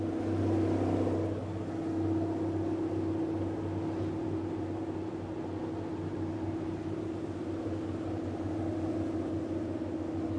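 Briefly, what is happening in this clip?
Sightseeing boat's engine running steadily at cruising speed: a low, even drone with a constant hum. It swells briefly.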